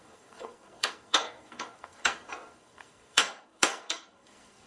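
Hammer blows on a steel socket extension used as a punch to drive a stuck pin out of a Craftsman self-propelled mower's drive axle: about eight sharp metal-on-metal taps, irregularly spaced, the loudest a pair about three and a half seconds in. The pin is held fast by a groove worn into it by the bearing.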